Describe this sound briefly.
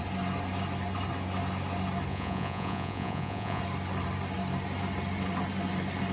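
Miele Novotronic W925 front-loading washing machine running a wash cycle with an empty drum, water sloshing inside over a steady low motor hum.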